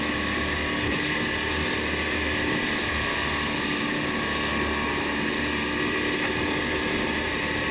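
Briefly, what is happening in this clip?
Outboard motor of an inflatable chase boat running under way.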